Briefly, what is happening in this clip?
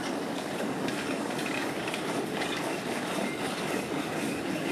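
An articulated electric tram running past on street rails.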